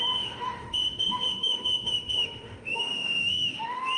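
A whistle blown in three long, steady blasts of about a second each, with short breaks between them.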